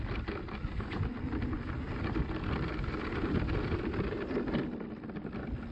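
Mountain bike riding fast down a dirt trail: tyres rolling over loose earth, with the bike rattling and clattering over bumps and wind buffeting the microphone. It gets a little quieter about four and a half seconds in as the bike slows.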